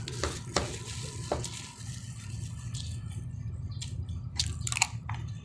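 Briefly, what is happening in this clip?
Close-up sounds of a person eating noodles with a fork from a plastic bag: scattered short clicks and smacks.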